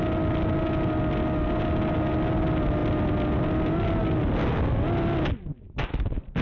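Parrot MiniDrone's four small electric motors and propellers whining steadily, close up. The pitch sags slightly just before the motors cut out about five seconds in. A few sharp knocks follow as the drone crashes and tumbles to a stop.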